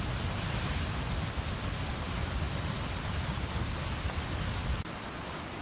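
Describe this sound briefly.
Creek in flood, swollen by heavy rain: a steady rush of turbid whitewater.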